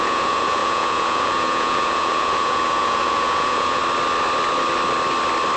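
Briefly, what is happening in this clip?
Electric motor and propeller of an FPV model plane running steadily at low throttle, heard from on board: a steady whine that wavers slightly in pitch, over a constant hiss.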